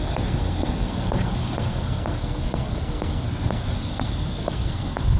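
Footsteps of shoes on stone paving, about two steps a second, over a steady high drone of cicadas.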